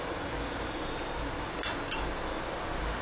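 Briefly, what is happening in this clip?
A few light clinks and taps of a spoon and glass bowl against a glass tumbler as crushed mint is spooned in, about five faint ticks over low room hiss.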